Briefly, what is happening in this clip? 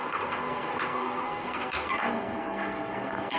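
Screws being driven by hand with a screwdriver into the plastic back cover of an Orpat OCH-1400 convector heater: scattered sharp clicks and taps over a steady hum.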